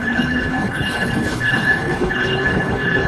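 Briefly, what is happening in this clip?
Amtrak passenger train pulling into the station and slowing to a stop, its wheels squealing steadily and high under braking as the coaches roll past.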